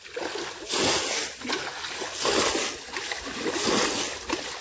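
Water being bailed out of a shallow pond with a metal pot. Three scoop-and-throw splashes come about a second and a half apart.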